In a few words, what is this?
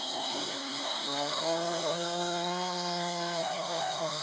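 chainsaw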